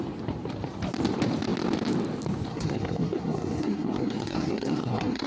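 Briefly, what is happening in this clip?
Fireworks display: aerial shells bursting in many bangs and crackles in quick succession over a continuous low rumble.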